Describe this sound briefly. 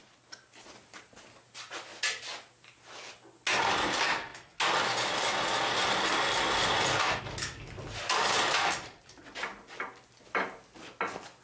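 A tilting-column drill press being swung back from tipped to vertical: a series of metal clanks and knocks.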